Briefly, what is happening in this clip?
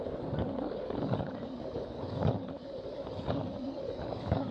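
Plarail battery toy train running along plastic track, heard from on board: a steady motor whir and wheel rattle with frequent clacks as it crosses the track joints.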